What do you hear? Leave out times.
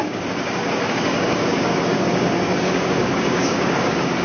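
Automatic paper straw packaging machine running, a steady, loud mechanical clatter.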